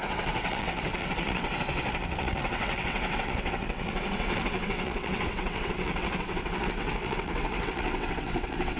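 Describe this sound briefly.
Western Maryland No. 6, a three-truck Shay geared steam locomotive, passing close by at a slow pace under power. Steady steam exhaust mixes with the clatter of its gear-driven trucks and wheels on the rails.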